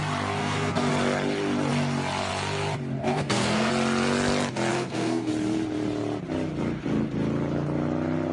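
Car engine held at high revs while the car drifts, with hard tyre noise from the spinning rear wheels. The revs dip briefly about two and a half seconds in, then climb steadily through the second half.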